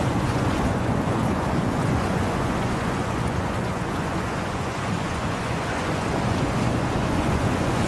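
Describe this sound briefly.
Sea waves washing in and breaking against shoreline rocks.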